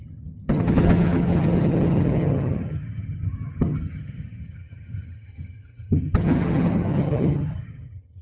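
Aerial firework shells bursting: four loud booms about two to three seconds apart, each rolling away in a long echoing rumble, the second a shorter, sharper crack.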